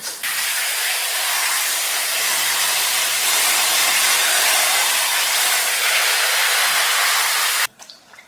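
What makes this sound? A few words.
running water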